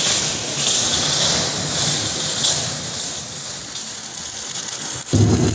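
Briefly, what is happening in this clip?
Electric arc welding on steel plate inside a tank shell: a steady hiss from the arc.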